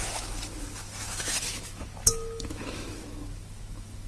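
A paper napkin rustles as it is wiped across the mouth. About two seconds in, a drinking glass gives one short clink that rings briefly.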